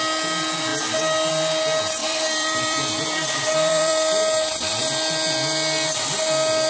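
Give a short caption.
Shapeoko CNC router spindle running at high speed while a small end mill cuts a dark hardwood guitar bridge blank: a steady high whine with cutting noise.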